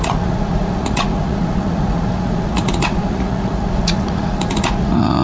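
Scattered clicks of a computer mouse, some in quick pairs like double-clicks, over a steady low electrical hum. A brief bit of the man's voice near the end.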